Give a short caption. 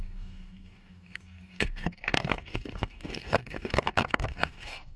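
Handling noise of a helmet-style action camera being unclipped and lifted off a vehicle's hood mount: a run of sharp clicks, knocks and rubbing against its housing.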